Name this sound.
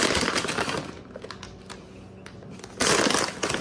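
plastic bag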